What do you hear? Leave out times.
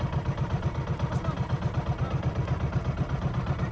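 Engine of a motorized outrigger boat running steadily under way, a fast, even, low pulsing drone that does not change.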